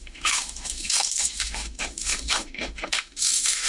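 Crispy fried chicken crunching as it is bitten and chewed, a steady run of crackling crunches from the crust.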